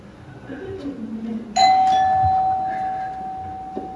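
Doorbell: a single chime about two seconds in that rings on as one steady tone and slowly dies away, announcing a visitor at the door.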